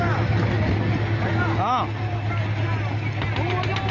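A boat's engine running with a steady low hum, under people's voices calling out, one loud call about halfway through.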